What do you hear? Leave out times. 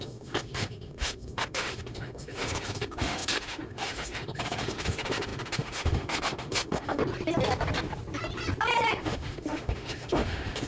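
Fast-forwarded sound of a flat-pack wooden toy kitchen being put together: a rapid string of small clicks and knocks from panels, parts and tools.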